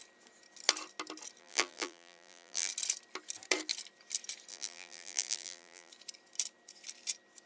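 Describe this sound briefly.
Hard plastic parts of a Transformers Voyager Lugnut figure clicking and clacking as it is twisted, folded and snapped into place during transformation.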